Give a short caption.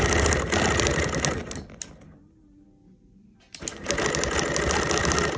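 Quilting machine stitching steadily.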